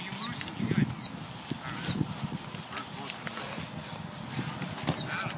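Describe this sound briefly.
A football kicked off a tee.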